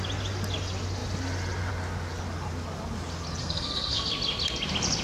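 Outdoor ambience with a low steady hum that fades midway, and a small bird singing a quick, high, repeating trill for about a second and a half near the end.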